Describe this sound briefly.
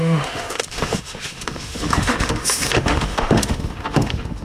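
Irregular knocking, clattering and rattling of a landing net, tackle and a freshly caught yellowtail being handled aboard a kayak.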